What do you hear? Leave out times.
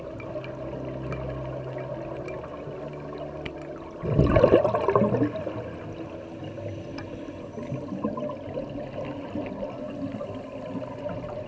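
Scuba diver breathing underwater through a regulator.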